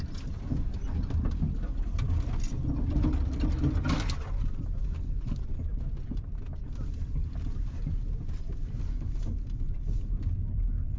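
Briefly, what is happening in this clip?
1996 Ford F-150's 4.9-litre straight-six engine running steadily with an even hum.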